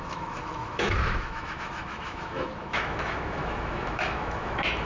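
Kitchen knife striking a wooden cutting board while slicing boiled pork, one loud knock about a second in, followed by a few lighter utensil clicks.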